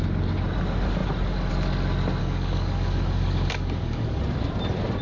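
Lehman marine diesel engine idling steadily, then shut off with the panel's stop button and running down about three and a half seconds in. Near the end the engine panel's alarm buzzer sounds a steady high beep.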